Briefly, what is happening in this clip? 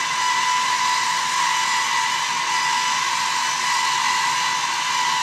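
Erie 2401 water softener control valve's drive running, moving its internal components into the third regeneration cycle.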